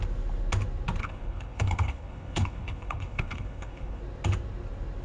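Computer keyboard typing: slow, irregular key clicks with pauses between them.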